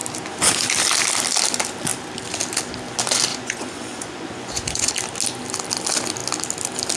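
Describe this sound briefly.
Crinkling of a matcha KitKat's metallised plastic wrapper as fingers pull it open and peel it off the wafer bar.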